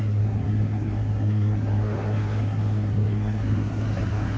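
Steady low boat-motor hum over water and wind noise on the open sea.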